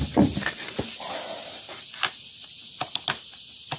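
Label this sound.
handling noise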